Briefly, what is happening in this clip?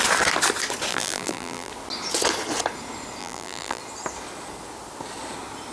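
Oak board being worked by hand: soft rubbing over the wood first.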